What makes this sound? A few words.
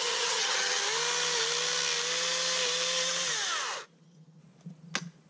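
chainsaw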